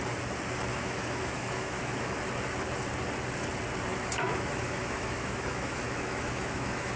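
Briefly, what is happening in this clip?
Shrimp in coconut-water marinade simmering and sizzling steadily in a nonstick frying pan on high heat as the liquid reduces.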